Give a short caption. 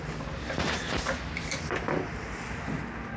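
Irregular small clicks and clinks of hand tools and parts as a mechanic works in a car's engine bay.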